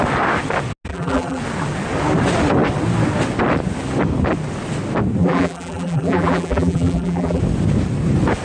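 Wind buffeting the microphone over water rushing and splashing against the hull of a small powerboat running through open-sea chop, with the boat's engine note rising and falling. The sound cuts out for an instant about a second in.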